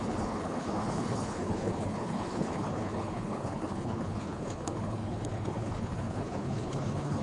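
Steady engine and tyre noise heard from inside a vehicle driving on a wet road, with a low engine hum coming up near the end.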